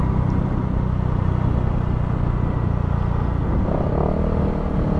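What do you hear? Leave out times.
Motorcycle engine running steadily at cruising speed, a low, even drone heard from the rider's own bike.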